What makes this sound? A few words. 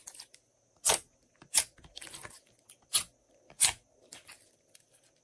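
slime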